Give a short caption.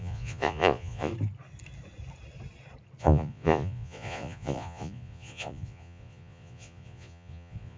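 Irregular knocks and thumps on a wooden outrigger boat as a smouldering coconut husk is handled to start a grilling fire.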